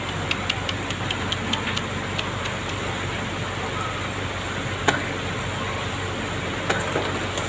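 Steady rain hiss, with a quick run of sharp ticks over the first few seconds and two more single ticks about five and seven seconds in.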